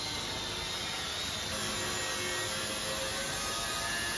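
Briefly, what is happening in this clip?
Handheld angle grinder grinding along a steel plate, a steady noisy hiss of disc on metal.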